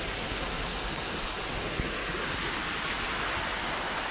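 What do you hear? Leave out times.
A steady, even hiss of background noise, strongest in the upper range, with no voice or tone in it.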